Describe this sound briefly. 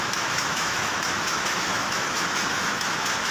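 Power looms running: a dense, steady clatter of many rapid overlapping beats with no let-up.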